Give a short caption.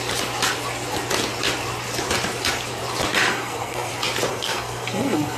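Oracle cards being shuffled and dealt out by hand onto a straw mat: scattered light clicks and snaps of card stock, with a couple of sharper snaps, over a steady hiss and low hum.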